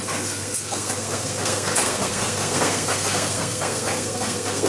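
Steady hissing workshop background noise with a faint steady hum and a few light clicks.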